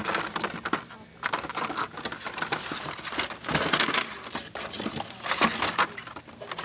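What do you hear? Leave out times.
Hot Wheels blister-pack cards being shuffled and flipped through in a cardboard display box.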